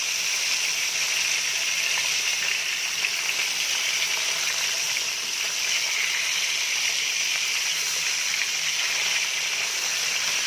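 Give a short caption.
Whole dalagang bukid (redbelly yellowtail fusilier) deep-frying in hot oil in a pan.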